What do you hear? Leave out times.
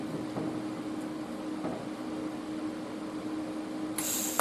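A steady machine hum with a few faint ticks.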